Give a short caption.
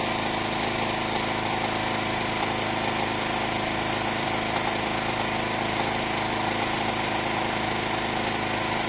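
Gigant GGL-3300 petrol generator running steadily while powering an electric kettle.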